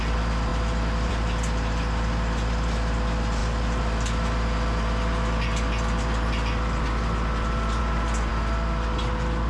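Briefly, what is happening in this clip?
Pumpkin harvesting rig running: a steady tractor-engine drone with scattered knocks and clatter as pumpkins roll and bump along the roller conveyor.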